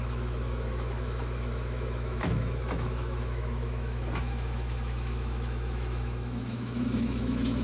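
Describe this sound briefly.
Top-load washing machine being set and started.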